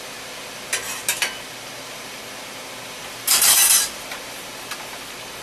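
Light clinks of tableware a little after half a second in, then a louder, half-second clatter of dishes being handled near the middle.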